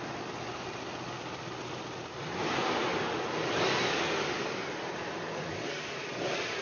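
1991 Toyota pickup's 3VZ-E 3.0-litre V6 idling, revved by hand at the throttle body: one longer rev about two and a half seconds in, then a short blip near the end, each settling back to a steady idle.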